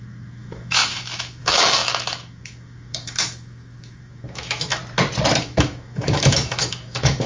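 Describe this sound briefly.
Dillon RL550B progressive reloading press being worked by hand while loading .223 rounds: clusters of metal clanks and clicks from the press.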